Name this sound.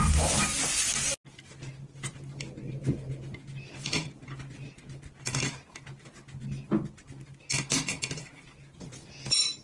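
fork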